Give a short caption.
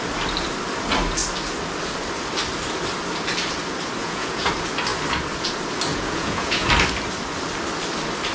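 A steady hiss like rain runs throughout, with scattered light knocks and clanks as the engine hangs from the crane and is worked around.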